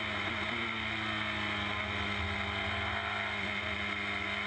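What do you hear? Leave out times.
Formula Renault 2.0 single-seater's two-litre four-cylinder engine at racing speed, heard from on the car: the engine note climbs hard through the revs, drops a step at each upshift, and falls away several times under braking and downshifts.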